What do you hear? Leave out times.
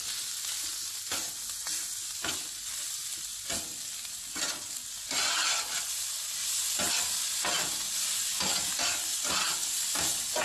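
Potatoes frying on a hot griddle: a steady sizzle, with frequent short scrapes and taps as they are stirred and turned.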